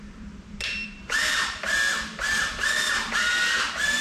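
Emax Tinyhawk Lite tiny whoop drone's motors whirring in short bursts about twice a second, starting after a second of near silence and a click. This is flip over after crash (turtle mode) trying to turn the upside-down drone over, and it stays stuck.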